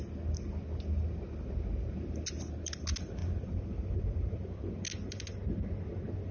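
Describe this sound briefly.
Steady low rumble of a car moving at highway speed, heard inside the cabin. Over it come sharp, irregular clicks and taps.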